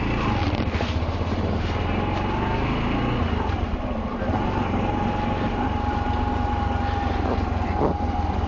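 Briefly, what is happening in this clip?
Yamaha YBR125's single-cylinder four-stroke engine running at a steady pace under way, with a low rumble of wind and road.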